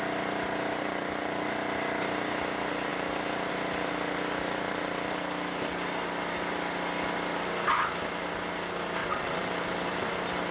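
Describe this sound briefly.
Husqvarna ST124 snowblower's single-cylinder four-stroke engine on a cold start with the choke closed.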